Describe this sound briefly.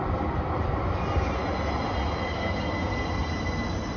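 DC Streetcar tram pulling in alongside the platform: a steady low rumble of the car on its rails.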